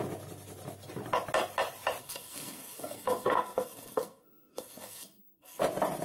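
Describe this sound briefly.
A stiff paintbrush scrubbing furniture wax onto a small painted wooden drawer in quick scratchy strokes, with light knocks as the drawer is handled.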